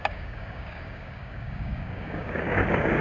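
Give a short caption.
Thunderstorm: rain and a low rumble dying down to a quieter hiss.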